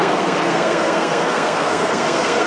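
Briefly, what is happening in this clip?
Liebherr R960 demolition excavator working in concrete and steel rubble: its engine and hydraulics run under a continuous, steady din of scraping and grinding debris.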